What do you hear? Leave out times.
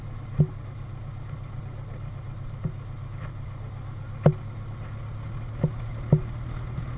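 1931 Ford Speedster's four-cylinder engine running steadily at low road speed, a low even throb.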